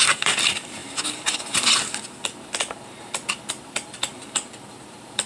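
Off-camera hands handling paper: light, irregular clicks and taps with a few brief soft rustles, thinning out towards the end.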